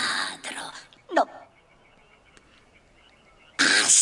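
A raspy, whispering voice: a hissed word ends the first moment, a brief strained vocal cry comes about one and a half seconds in, then a pause, and loud hissing whispered speech starts near the end.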